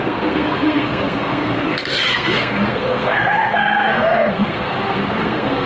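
A rooster crows once, a long drawn-out crow a little over two and a half seconds in. Shortly before it, a metal spoon scrapes and clinks on a ceramic plate as food is served.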